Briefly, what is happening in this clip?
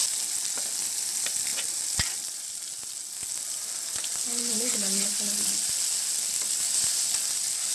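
Ground coriander chutney paste going into hot oil in a steel kadai.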